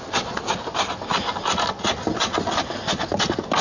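Rake handle jabbed repeatedly into dry concrete mix at the base of a wooden fence post, packing it down: a quick series of short gritty scraping strokes, about three or four a second.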